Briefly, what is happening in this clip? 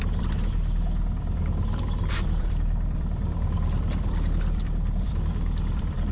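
Evinrude 115 outboard motor running steadily at low speed: an even, low rumble with no change in pitch.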